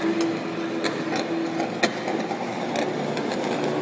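TIG welding arc burning steadily on a metal tube: an even hiss with a faint low hum under it, and a few sharp ticks scattered through.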